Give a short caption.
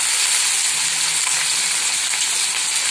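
Chopped onions sizzling in hot oil in a kadhai, the sizzle starting suddenly as they go into the pan, with a flat spatula stirring them.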